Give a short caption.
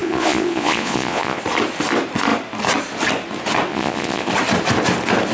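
Basenji digging at a fabric chair cover with its front paws.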